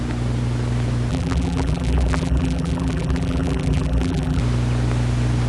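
Steady low electrical hum over a constant hiss, with a few faint clicks.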